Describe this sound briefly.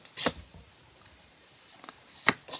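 Paper notecards being handled and swapped by hand: a series of short papery flicks and rustles.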